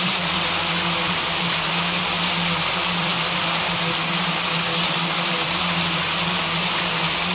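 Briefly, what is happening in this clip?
Steady rain: an even hiss with scattered sharper drop ticks, over a low steady hum.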